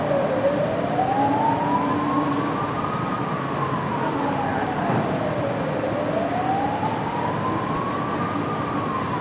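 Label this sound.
siren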